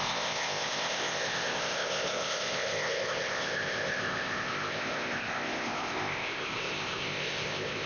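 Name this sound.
steam locomotive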